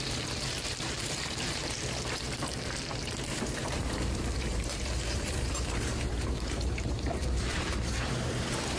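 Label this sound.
deep fryer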